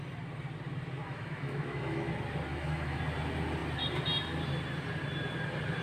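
Road traffic noise: a vehicle's low rumble swells from about two seconds in and fades near the end, over a steady low hum, with a brief high toot about four seconds in.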